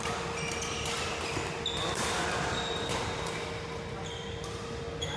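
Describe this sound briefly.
Badminton hall sounds: scattered sharp smacks of rackets hitting shuttlecocks and short squeaks of shoes on the court mats, over a steady hum.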